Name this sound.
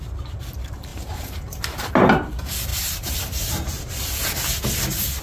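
drill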